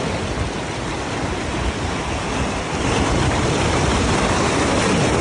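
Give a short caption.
Sea waves washing and breaking against shoreline rocks, a steady surf noise.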